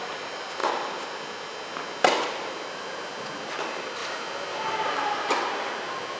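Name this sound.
tennis ball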